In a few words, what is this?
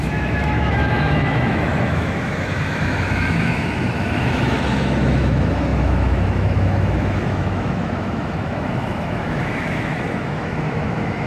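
subway train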